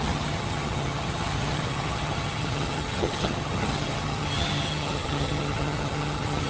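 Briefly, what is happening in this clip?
Crawler excavator's diesel engine running steadily while the machine digs gravel out of water.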